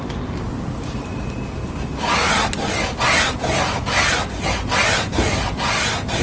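Tailor's chalk drawn in short back-and-forth strokes along a clear plastic ruler on Ankara fabric, marking a neckline line: about ten scratchy strokes, roughly two a second, beginning about two seconds in.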